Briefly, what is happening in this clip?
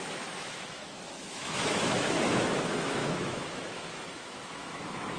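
Ocean surf.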